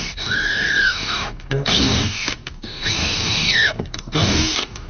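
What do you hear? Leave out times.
Cordless drill boring holes up through a plastic front splitter and into the car's front bumper, run in a series of short bursts: the motor whine rises as the trigger is squeezed and falls away as it is released.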